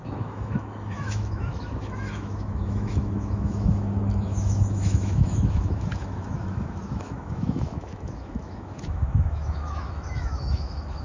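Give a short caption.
DeWalt DCF887 cordless impact driver driving screws through a metal light bracket, in two runs of short, sharp bursts.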